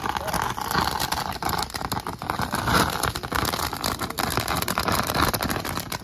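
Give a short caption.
Firework fountain burning in the front funnel of a model ship: a steady hissing spray of sparks, peppered with crackles.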